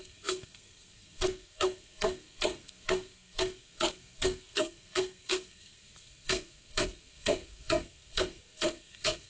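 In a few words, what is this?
machete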